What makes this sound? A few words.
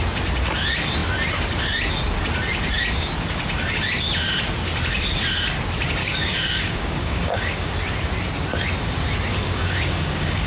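birds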